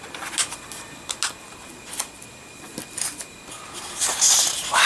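Sheets of scrapbooking paper handled on a tiled tabletop: two sharp taps about a second and a second in, then a louder paper rustle and slide near the end as a sheet is lifted off the stack.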